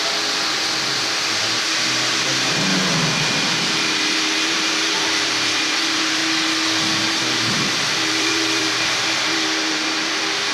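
Electric single-disc floor polishing machines running steadily on a wet marble floor: an even motor whir with a few steady humming tones.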